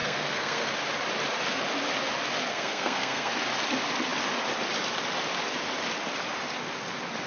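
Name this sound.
fountain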